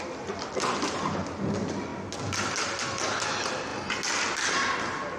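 Inline hockey play in an indoor rink: sharp clacks and taps of sticks on the puck and floor and skates on the rink surface, with the sharpest knocks just after four seconds in, over a steady hall hubbub.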